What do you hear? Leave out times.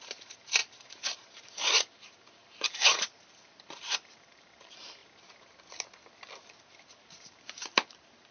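Cardboard being torn by hand.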